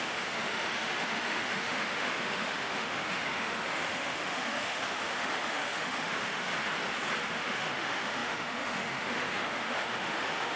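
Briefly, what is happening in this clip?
Long intermodal freight train rolling past behind a Class 185 electric locomotive.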